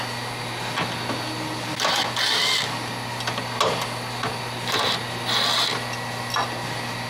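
Cordless drill driving small screws in three short bursts, the longest nearly a second, with a few sharp clicks between them.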